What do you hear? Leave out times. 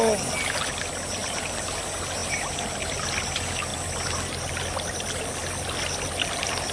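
Shallow canal water flowing and trickling steadily.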